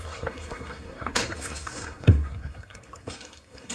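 Red-hot steel tool quenching in a can of motor oil: liquid sloshing and crackling around the tool, scattered small clicks, and one heavy knock about two seconds in.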